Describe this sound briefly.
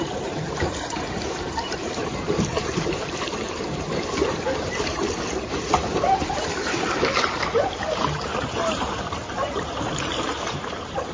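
Water churning and splashing around a pedal boat's paddle wheel as the boat is pedalled along.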